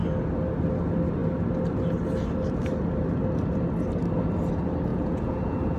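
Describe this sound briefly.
Steady drone of a jet airliner cabin in flight: engine and airflow noise with a constant low hum and a higher steady tone, and a few faint clicks over it.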